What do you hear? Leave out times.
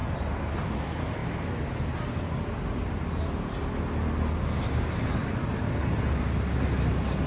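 Steady road traffic noise with a low rumble, passing along the street beside an open-air eatery.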